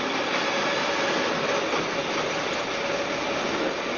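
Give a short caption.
Freight train hauled by an SNCF electric locomotive passing close at speed: a steady, loud rumble and wheel noise from the wagons.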